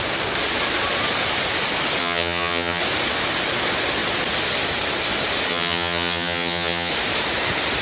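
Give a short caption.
Water pouring over a low concrete weir and churning white in the pool below: a steady, loud rush that starts abruptly a moment in.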